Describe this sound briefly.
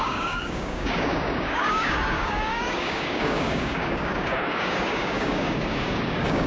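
Vehicle crash: a truck tumbling and rolling over, a dense, continuous crashing and scraping din.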